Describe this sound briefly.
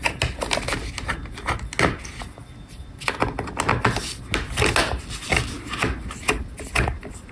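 Precision screwdriver working the small M2x5 screws that hold a laptop battery: irregular light clicks and taps of the bit and tool on the screws and case.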